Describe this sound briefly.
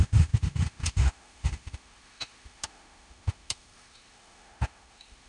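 Scattered clicks and crackles of a lighter and dry fir branches as a fuse is lit.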